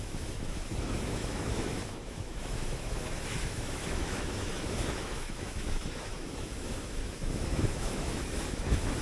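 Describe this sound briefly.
Skis sliding and hissing over snow, with wind buffeting the microphone in a steady, uneven rush of noise.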